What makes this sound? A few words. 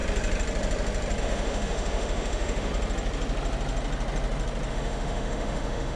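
truck engine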